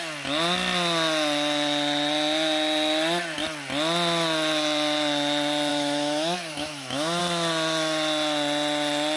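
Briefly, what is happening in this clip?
Husqvarna 395XP two-stroke chainsaw at full throttle, ripping a log lengthwise into a plank.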